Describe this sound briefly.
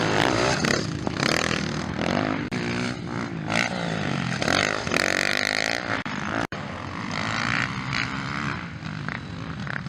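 Motocross dirt bikes racing, several engines revving up and down again and again as riders pass, shift and accelerate out of the corners, the sound swelling and fading as bikes come by.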